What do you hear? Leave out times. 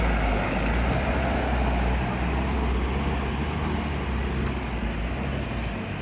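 Diesel engine of a loaded small truck driving off close by and pulling away.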